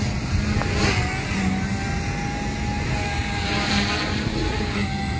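Thin, steady whine of a small electric RC helicopter, the Align T-Rex 150, hovering and flying at a distance, under wind noise on the microphone.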